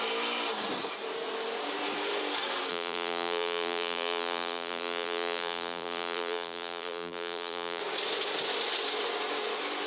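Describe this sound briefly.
Audi Quattro Group B's turbocharged five-cylinder engine heard from inside the cabin at full rally pace, revs rising and falling through gear changes.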